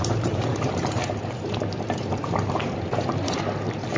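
Chicken gravy boiling in a clay pot, bubbling with many small pops over a steady hiss.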